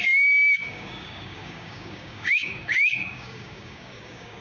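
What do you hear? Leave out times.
Whistling.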